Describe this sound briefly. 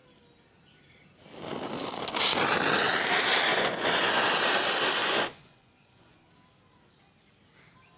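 Chakri ground-spinner firework burning.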